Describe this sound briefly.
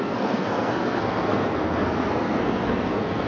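Recorded ocean surf played through speakers built into a sculpture: a steady wash of waves.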